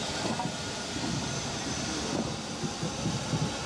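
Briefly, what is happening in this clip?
LMS Fowler 3F 'Jinty' 0-6-0 tank engine 47406 with its coaches passing close by, steam hissing loudly over the running and rail noise.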